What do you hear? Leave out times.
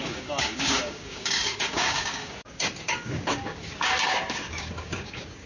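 Gas cutting torch hissing steadily as it cuts through a truck's steel bumper frame.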